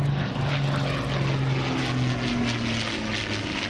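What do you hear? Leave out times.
De Havilland Mosquito's twin Rolls-Royce Merlin V12 engines and propellers on a low flypast.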